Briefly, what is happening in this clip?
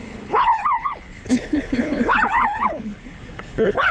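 Teacup chihuahua giving about six high-pitched yips and howling cries that glide up and down.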